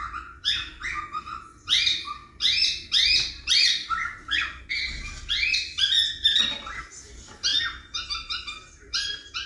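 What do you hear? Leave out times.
Pet cockatiels chirping almost without pause, in rapid runs of short, high chirps.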